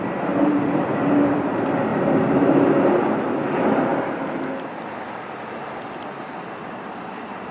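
Airplane engine noise passing by: loud with a steady tone through it for about five seconds, then fading to a quieter, steady rumble.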